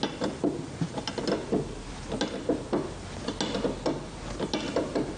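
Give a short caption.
Ratchet wrench clicking in short runs of back-and-forth strokes, a series of sharp clicks, as the central nut on the front strut's top mount is tightened.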